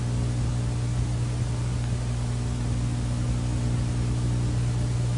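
Steady low electrical hum with a layer of hiss, unchanging throughout.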